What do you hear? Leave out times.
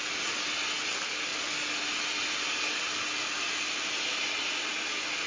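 Electric hand mixer running steadily at one speed, a motor hum under the whir of its beaters creaming egg yolks and sugar in a stainless steel bowl.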